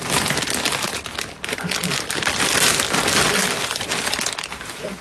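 Packaging crinkling and rustling as items are unpacked and handled, loudest around the middle and fading near the end.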